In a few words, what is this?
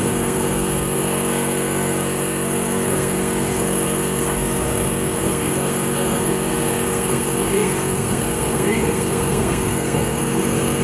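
cable blowing machine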